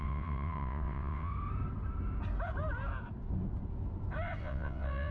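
Tyres of a Rimac Nevera electric hypercar squealing in a drift. A steady high squeal lasts about two seconds, then wavering squeals come in two spells about two and a half and four and a half seconds in, over a constant low rumble.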